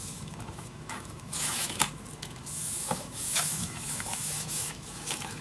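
Sheets of cardstock being slid and rubbed against each other by hand, in several short swishes, with a couple of light taps.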